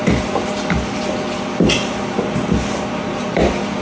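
Wooden rolling pin rolling out pie dough on a floured granite countertop, giving a string of short knocks about once a second over a steady low hum.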